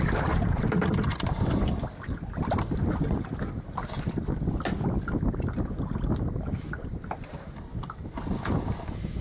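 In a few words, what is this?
wind noise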